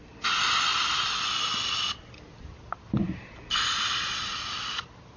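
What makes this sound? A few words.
spray can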